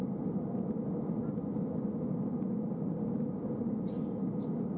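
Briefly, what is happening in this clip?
Steady cabin noise of an Airbus A320-232 in flight, heard from a window seat over the wing: the IAE V2500 turbofan engines and the airflow over the fuselage make an even, low roar that does not change.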